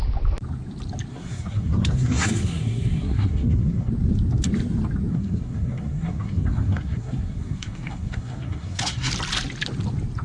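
Steady low rumble of wind and water around a small fishing boat, with a few light clicks and knocks scattered through it, including a cluster about nine seconds in.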